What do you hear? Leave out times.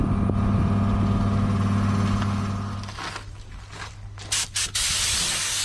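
A steady machine hum.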